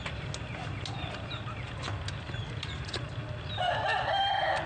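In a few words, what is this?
rooster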